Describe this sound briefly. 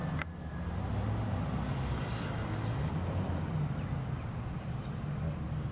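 Steady road-traffic noise, a continuous low rumble of passing vehicles.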